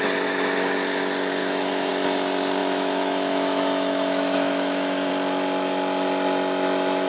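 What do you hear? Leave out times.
3D-printed model turbofan spinning on compressed air, with the air compressor that feeds it running: a steady drone made of several constant tones over a hiss of air.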